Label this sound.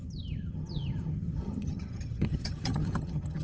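bird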